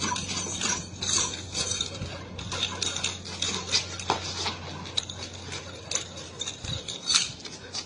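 Nunchucks being swung and spun, with irregular light clicks and rattles from the sticks and chain, mixed with footsteps on concrete, over a steady low hum.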